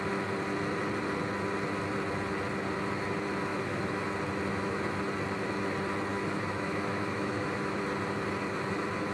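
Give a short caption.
Electric blender running steadily, blending a thick mix of milk, condensed milk and nut powders; a loud, even motor hum and whine with the liquid churning in the jar.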